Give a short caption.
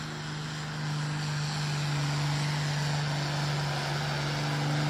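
Diesel engines of two modified pulling tractors, each run flat out at steady high revs with a loud hiss over the engine note as they drag the weight sled.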